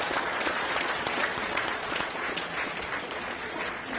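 Audience applauding in the hall, the clapping slowly dying away.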